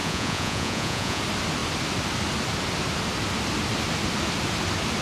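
Swollen, muddy creek in snowmelt flood, rushing steadily and evenly.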